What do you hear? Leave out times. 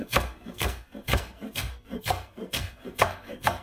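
Kitchen knife chopping fresh dill on a wooden cutting board.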